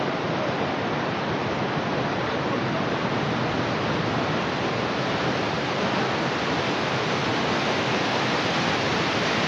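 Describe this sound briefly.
Steady rushing of a rain-swollen river over boulders, an even hiss with no separate splashes or knocks.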